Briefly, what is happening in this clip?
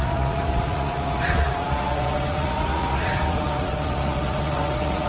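An engine running steadily at a constant speed.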